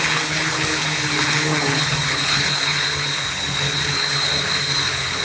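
Hobby King Alien 560 quadcopter's electric motors and propellers humming steadily as it holds a hover on its own under NAZA Lite GPS position hold.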